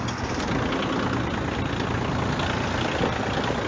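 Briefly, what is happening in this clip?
Kioti compact tractor's diesel engine running at a steady idle.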